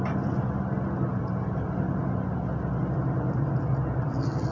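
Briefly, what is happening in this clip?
Moving bus heard from inside the cabin: a steady engine drone with road and tyre noise.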